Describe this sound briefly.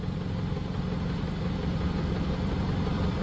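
A steady low engine hum, like a vehicle idling, slowly growing a little louder.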